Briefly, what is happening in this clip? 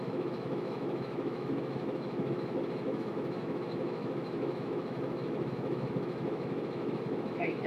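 A steady low hum of room background noise, with no distinct events.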